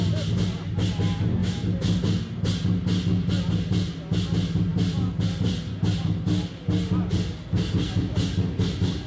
Sh-Luo temple 西羅殿 - Pilgrimage activity
The regional pilgrimage activity.進香活動
West Central District, Tainan City, Taiwan, March 2014